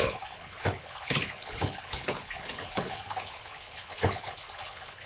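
Water running from a kitchen tap into a sink, with a louder gush at the start and scattered short knocks and clinks of dishes or utensils.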